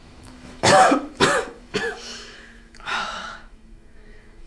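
A sick woman coughing hard: two loud coughs about a second in and a weaker third just after, then two breathy, ragged breaths.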